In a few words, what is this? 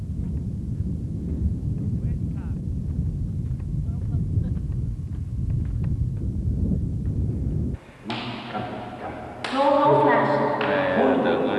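wind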